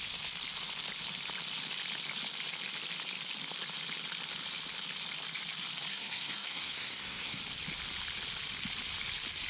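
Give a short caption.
Small whole octopuses sizzling in hot oil in a wok.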